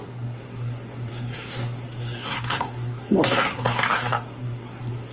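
Paper rustling as a card and a tissue-lined cardboard box are handled, in a few short bursts that are loudest about three to four seconds in. Underneath is a faint low hum that pulses about twice a second.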